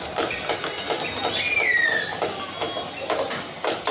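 Screwdriver working the screws of a tubular door latch's metal faceplate: irregular light clicks and scrapes of metal on metal, with a short falling chirp about two seconds in.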